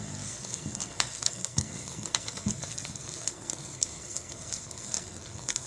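A wire whisk working thick cookie dough in a stainless steel bowl while flour is mixed in, its wires knocking and scraping against the metal in an irregular run of light clicks, a few a second.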